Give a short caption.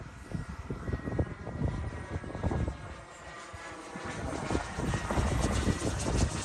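Turbine engine of a BDX Aero Sport model jet whining as it flies.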